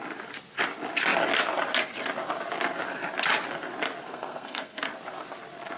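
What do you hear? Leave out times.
A ball rolling inside a plastic cat track toy as cats bat it along.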